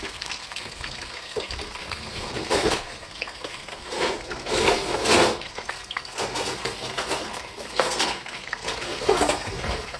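Chicken wings coated in crushed Hot Cheetos deep frying in hot oil: a steady sizzle of bubbling oil that crackles louder several times.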